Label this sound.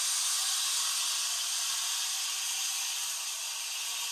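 steam locomotive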